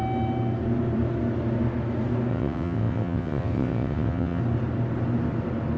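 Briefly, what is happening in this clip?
Schindler hydraulic elevator travelling up: the steady hum of its hydraulic pump and motor, heard from inside the car.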